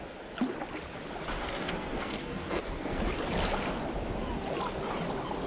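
Sea kayak being paddled close along sea cliffs: water splashing and lapping around the hull and paddle, with waves washing against the rocks and wind on the microphone. It gets a little louder about halfway through.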